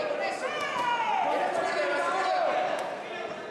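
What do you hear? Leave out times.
Kickboxing bout: gloved punches and kicks landing with scattered sharp slaps and thuds, under continuous voices in a large hall.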